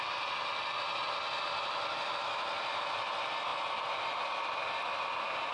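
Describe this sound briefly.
Model freight train rolling past on layout track: a steady rattle of the cars' wheels over the rails.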